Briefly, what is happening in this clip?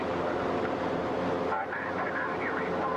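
Steady drone of a light single-engine plane's piston engine and propeller, heard from inside the cabin in flight.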